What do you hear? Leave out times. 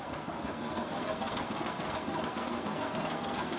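ChME3 diesel shunting locomotive's six-cylinder diesel engine running steadily as it hauls a string of freight wagons, growing louder as it nears.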